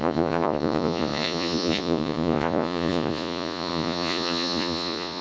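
Blackpool Flexity 2 tram running past at close range on street track, its wheels and motors rumbling, with a few sharp clicks and a high whine as it goes by, fading near the end. Wind buffets the microphone throughout.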